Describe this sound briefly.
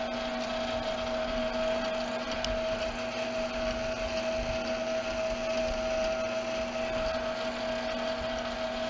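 Small 8x12 bench metal lathe running at a steady speed, its motor and gears giving a steady whine as the brake rotor hub turns in the chuck.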